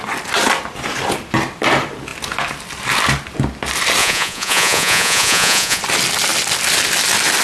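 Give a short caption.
Hands unpacking a folding knife: a cardboard box handled with scattered taps and rustles.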